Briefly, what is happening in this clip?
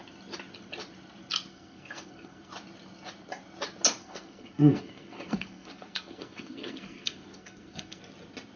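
Close-up mouth sounds of eating seafood by hand: wet chewing, lip smacks and sharp irregular clicks.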